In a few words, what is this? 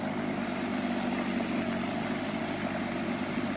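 power shovel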